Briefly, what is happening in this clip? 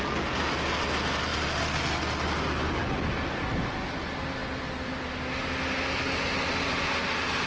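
Farm tractors driving past one after another at road speed, their diesel engines running steadily.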